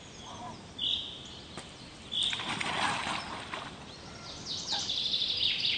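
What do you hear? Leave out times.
Outdoor springtime birdsong, faint.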